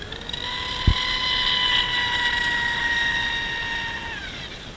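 High-pitched whine of a radio-controlled F1 tunnel boat's TP 4060 1600kv brushless motor on 6S turning its outboard-leg prop at full speed, holding steady, then dropping slightly in pitch and fading about four seconds in. The sound is muffled by a waterproof camera case, and a brief low thump comes about a second in.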